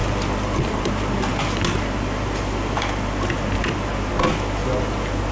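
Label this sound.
keyboard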